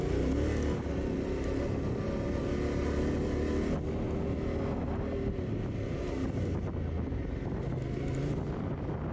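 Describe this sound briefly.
Yamaha Tenere 700's parallel-twin engine running under way, its pitch rising and falling as the throttle opens and closes.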